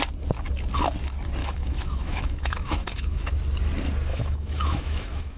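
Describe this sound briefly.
Close-up crunching and chewing of shaved ice dusted with milk powder: dense, sharp, crackly crunches as mouthfuls of ice are bitten and chewed. A steady low rumble runs underneath.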